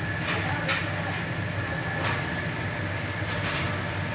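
Steady low mechanical hum of commercial kitchen machinery with a thin steady whine above it. A few brief swishes break through as a metal paddle stirs liquid in a large stainless-steel cooking kettle.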